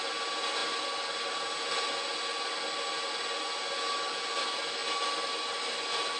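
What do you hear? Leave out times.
KitchenAid bowl-lift stand mixer running steadily, its motor humming as the whisk whips egg whites.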